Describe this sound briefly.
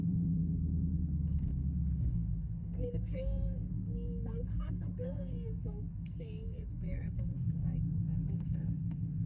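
Steady low rumble of road and engine noise inside a moving car's cabin.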